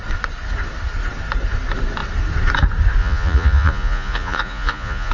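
Rain, with drops hitting close to the microphone as scattered, irregular sharp taps over a heavy low rumble of wind and handling noise.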